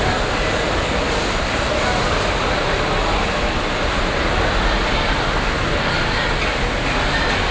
新大慶黃昏市場, Taichung City - walking in the Evening market
walking in the Evening market, Traffic sound